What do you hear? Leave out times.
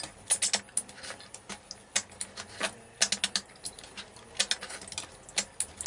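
Eating sounds: snail shells clicking and clinking as they are picked from the plate and eaten by hand, in rapid, irregular clicks.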